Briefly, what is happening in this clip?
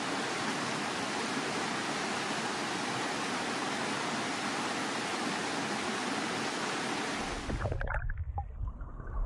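Rushing water of a small mountain stream, a loud even hiss.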